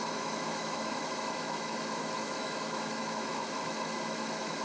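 Spindle of a Bridgeport Romi EZ Path S CNC lathe running steadily at about 2,500 RPM: an even whir with a few faint steady tones. The spindle bearings sound good.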